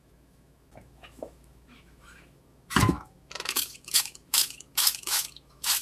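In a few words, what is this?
sandpaper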